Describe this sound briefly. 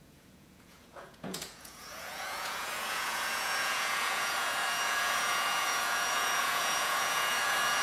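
Electric heat gun switched on with a click.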